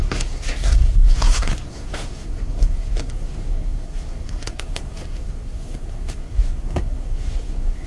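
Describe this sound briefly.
Hands handling trading cards and clear plastic card holders.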